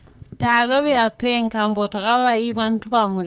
We are at Intale fishing camp at Binga harbour with Mugande, Zubo’s project manager. It’s not very often that the fishing rig is harboured here. We take the opportunity to visit the rig and the two members of the Bbindawuko Banakazi Coop who are fishing on the Lake over this month, Violet Mwinde and Lucie Mungombe. Once Mugande is done with the interview, the two women are keen to take the mic in their own hands and spontaneously record interviews with each other on their working experience as women fishing team on Lake Kariba. (Bbindawuko Banakazi means business women in the local language ChiTonga)
find the complete set of recordings including summary translations in English archived here:
11 October, ~16:00